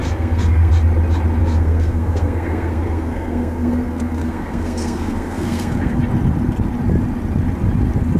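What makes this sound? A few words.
diesel locomotive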